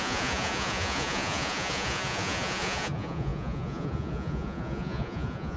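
Steady rush of water cascading down the walls of the 9/11 Memorial reflecting pool. About three seconds in it cuts abruptly to quieter street sound with a steady low engine hum.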